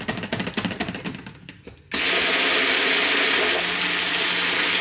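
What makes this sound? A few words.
stick blender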